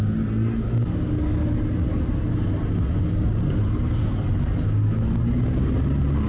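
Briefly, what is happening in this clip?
A motor vehicle's engine running close by on the street, a steady low hum.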